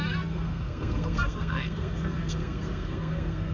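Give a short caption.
Diesel engine of a MAN G90 8.150 truck droning steadily in the cab while driving, with faint voices over it.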